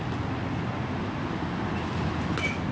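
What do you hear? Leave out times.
Sharp knocks of baseballs in a batting cage, three in all.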